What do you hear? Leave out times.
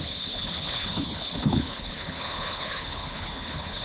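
A log being hauled by a winch's wire rope over a pile of logs: a steady high machine whine and hiss.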